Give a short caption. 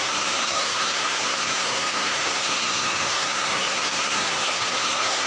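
A motor-driven fan running steadily: an even rushing noise with a high whine, growing slowly louder.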